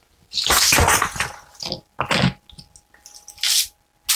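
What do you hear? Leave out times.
Straw broom swishing across the floor in repeated, irregular sweeping strokes, with a few short knocks between them.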